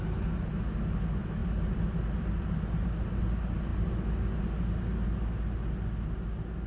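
Steady tyre and road rumble heard inside the cabin of a moving Tesla Model X 100D, an electric car with no engine note. It fades out near the end.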